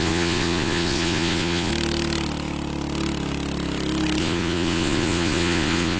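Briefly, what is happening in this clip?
Motorcycle engine running under steady throttle while the bike climbs, heard from the rider's seat.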